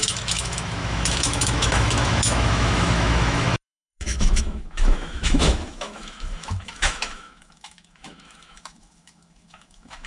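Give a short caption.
Metal tools and axle parts being handled.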